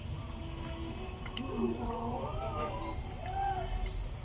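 Birds calling: repeated high chirps and a few short whistled notes in the middle, over a steady low rumble of outdoor background noise.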